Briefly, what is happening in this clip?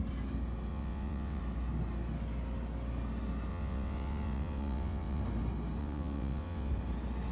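Hidromek HMK 140 crawler excavator's diesel engine running steadily as the machine works and tracks over loose dirt.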